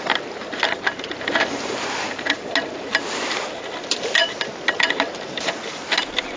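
Irregular light clicks and clatter from the aluminium slats of a folding camp table's roll-up top as it is pressed and fitted onto its metal frame, with a sharper knock about four seconds in.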